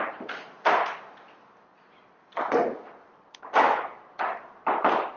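Sharp hand slaps on the body, about ten in irregular clusters with a pause of over a second near the middle, each trailing off in a short room echo.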